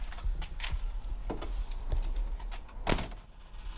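A handful of clunks and knocks inside a van's cab, the loudest a sharp clunk about three seconds in, over a steady low rumble of handling noise.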